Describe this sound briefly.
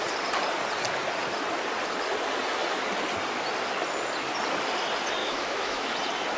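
Steady rush of a river's flowing current.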